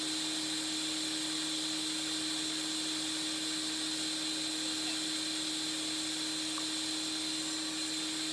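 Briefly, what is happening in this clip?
Countertop blender puréeing a green smoothie.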